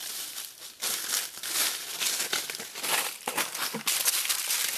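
Footsteps crunching and crackling through dry fallen leaves and brush. The steps come irregularly and grow louder about a second in.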